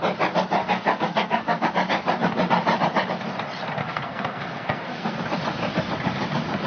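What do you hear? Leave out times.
Great Eastern Railway Class Y14 0-6-0 steam locomotive working a train.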